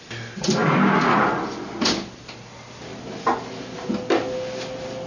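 Household clatter of things being put away: a sliding scrape about half a second in, then several sharp knocks and clicks, over a low steady hum.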